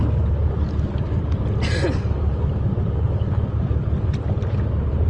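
Steady wind rumble on the microphone over the sea on a small boat, with a short sharp hiss like a splash about two seconds in.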